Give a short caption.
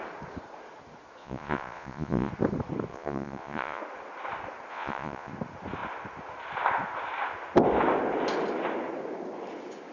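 Gunfire and heavier blasts in urban combat: a running crackle of shots.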